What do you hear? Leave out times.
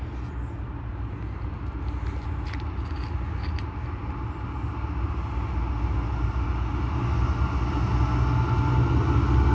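Diesel freight locomotives approaching: a steady low engine rumble that grows steadily louder as the train nears.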